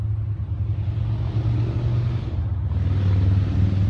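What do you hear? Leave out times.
Distant Amtrak P32AC-DM Genesis diesel locomotive approaching: a steady low engine hum that slowly grows louder.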